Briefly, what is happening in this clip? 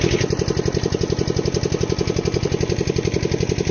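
A small engine running steadily with a fast, even beat.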